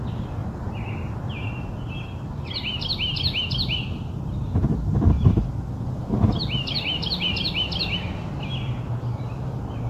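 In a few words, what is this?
bird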